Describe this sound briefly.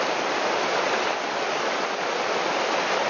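Torrential tropical downpour on rainforest foliage and a tarp shelter, with water running off the tarp edge: a steady, dense rush of heavy rain.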